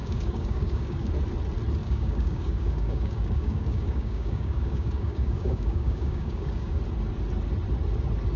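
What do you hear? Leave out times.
Steady low rumble of a car driving on a wet freeway in rain, heard inside the cabin: tyre and road noise on wet pavement.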